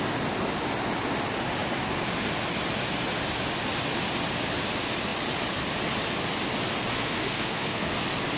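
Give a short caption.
A waterfall and whitewater rapids rushing, a steady, even noise of falling and churning water that never lets up.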